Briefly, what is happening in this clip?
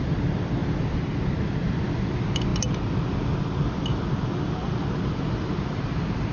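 Steady low rumble of surf and wind on the microphone.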